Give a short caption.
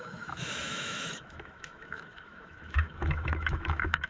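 Scuba diver's own breathing through a regulator underwater.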